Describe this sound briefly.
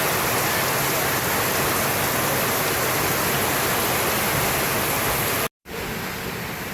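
Heavy rain pouring steadily onto corrugated tin roofs and running off the eaves, an even loud hiss.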